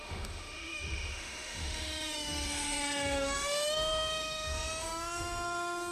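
Electric motor and propeller of a radio-controlled foam model jet in flight, a steady whine that sags in pitch about three seconds in, then climbs and holds higher as the throttle comes up.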